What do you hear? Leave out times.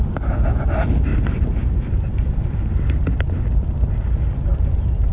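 Wind buffeting an action camera's microphone as a steady low rumble, with a few sharp clicks and knocks from handling the fishing rod, reel and gear.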